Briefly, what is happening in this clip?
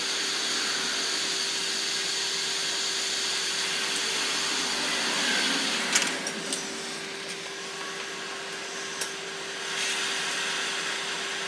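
Hot air rework station blowing onto flux-coated capacitors on a logic board to desolder the partially shorted one: a steady rush of air.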